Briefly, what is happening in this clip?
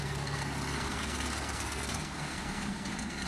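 Ford GAA V8 tank engine of an M7B1 Priest self-propelled howitzer running under way as the vehicle drives past.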